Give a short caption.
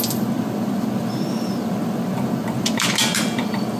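Light clinks and taps of small metal bolts and washers and the milled carbon fiber part being handled on a milling machine's fixture plate.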